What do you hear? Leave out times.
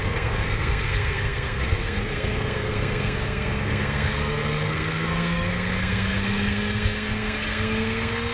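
Formula Yas 3000 single-seater race car running on track over a heavy, steady low rumble.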